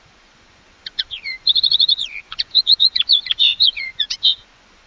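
Common linnet singing: one phrase of quick, high twittering notes with a short fast trill of repeated notes. It starts about a second in and lasts about three and a half seconds, over a faint steady hiss.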